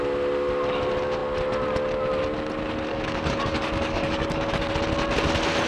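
Motorboat engine running steadily at speed, its pitch edging up slightly about two seconds in, over the rush of wind and water past the hull.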